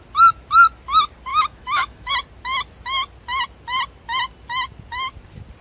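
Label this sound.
monkey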